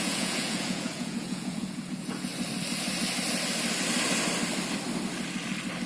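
Small waves washing onto a sandy beach, with wind buffeting the microphone: a steady rushing hiss that swells gently and eases.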